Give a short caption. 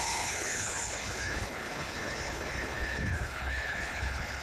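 Tarantula X6 hexacopter's six motors and propellers whining in flight, the high pitch wavering up and down with the throttle.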